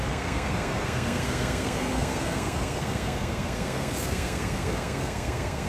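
Steady outdoor ambient noise with a low rumble.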